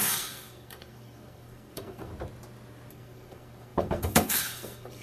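Pneumatic rivet gun setting two pop rivets through a plastic waste tank into the side panel, about four seconds apart. Each rivet gives a sharp snap as the mandrel breaks, then a short hiss of exhaust air that fades. A few light clicks come in between.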